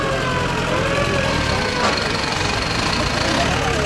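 Engines of WWII army jeeps running at low speed as they roll past one after another, a steady low hum. A slow wailing tone fades out in the first second and a half, and there is a sharp click about two seconds in.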